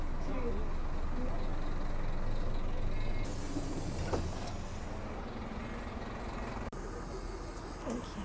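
Bus engine running with a steady low rumble, louder in the first few seconds.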